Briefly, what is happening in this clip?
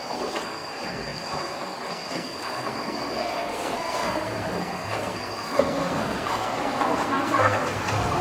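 Ambience inside a limestone cave during a boat ride: indistinct voices of people in boats and the occasional knock and splash of oars in the water.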